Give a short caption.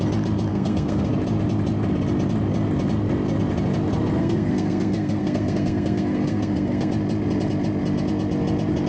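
Two-stroke racing kart engine idling steadily.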